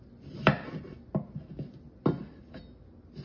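A chef's knife cutting through Charentais melon and knocking on a bamboo cutting board. There are four knocks, roughly a second apart, the first about half a second in.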